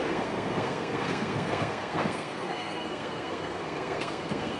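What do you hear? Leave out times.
Wheel and track noise inside an R42 subway car.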